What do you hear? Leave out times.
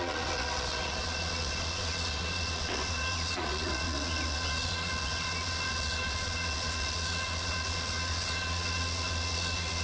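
Air horn of an approaching BNSF freight locomotive.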